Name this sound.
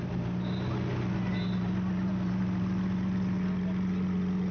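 car engine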